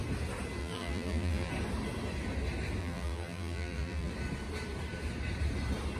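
Loaded BNSF coal train's hopper cars rolling past close by: a loud, steady rumble of steel wheels on the rails.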